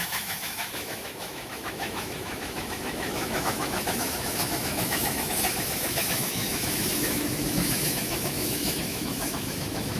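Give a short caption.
Steam locomotives working hard past at close range: fast exhaust chuffs and hissing steam.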